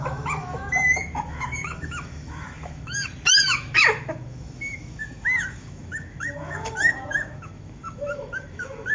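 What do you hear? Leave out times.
A litter of young Labrador puppies whimpering and squeaking: many short, high-pitched cries overlapping one another.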